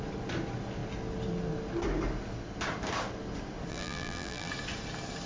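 A few knocks and clatters over a steady hum, the loudest about one and a half seconds in; about three and a half seconds in, thin-sliced beef slides into a hot oiled frying pan and starts to sizzle, a steady hiss.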